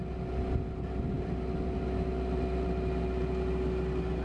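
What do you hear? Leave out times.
MQ Power Whisperwatt 25 kVA diesel generator running steadily at constant speed, a loud even engine hum with a steady tone over a low rumble.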